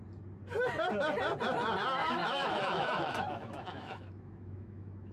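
A woman's voice for about three and a half seconds, starting about half a second in, then dropping away to a faint steady low hum.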